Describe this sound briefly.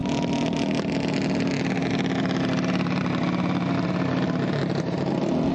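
Half-scale junior dragster's small engine running as the car rolls down the strip.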